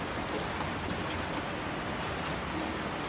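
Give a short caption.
Steady rain falling, a constant even hiss with scattered individual drops ticking through it.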